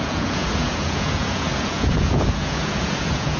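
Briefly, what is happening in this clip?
Hurricane-force wind and driving rain blowing as a loud, steady rush of noise, buffeting the microphone.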